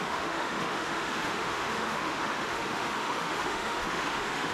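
Shallow, rocky stream rushing steadily over cobbles and small riffles.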